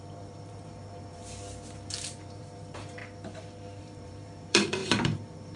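A glass lid is set down on a metal stockpot, covering it with a short clatter about four and a half seconds in and a small click just after. Before that come a couple of brief soft rustles, and a steady low hum runs underneath.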